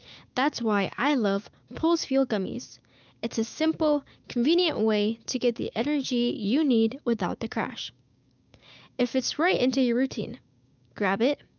Sound effects > Objects / House appliances
PulseFuel Gummies
A short spoken commercial script recorded for a student media project. Clear English narration intended for promotional or marketing use.
marketing, studio, reading, voice, clear, narration, promo, spoken, voiceover, commercial, script, advertisement, english, female, word